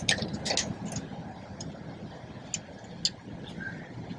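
Scattered light clicks and ticks: a quick cluster in the first second, then a few sparse single ticks, with a short faint chirp near the end.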